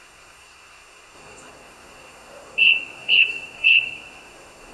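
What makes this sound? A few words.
bird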